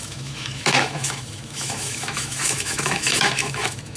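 Rear-view mirror dash cam parts being handled while digging out its mounting straps: light rustling with two sharp clacks, about a second in and again near the end, over a low steady hum.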